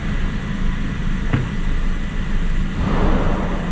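Steady low rumble of a motor vehicle running, with a single sharp click about one and a half seconds in and a short hiss near the end.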